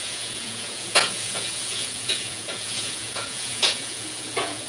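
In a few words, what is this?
hiss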